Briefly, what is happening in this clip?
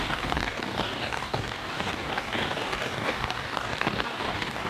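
Steady rain falling, with many single drops heard as sharp ticks and a few low thuds.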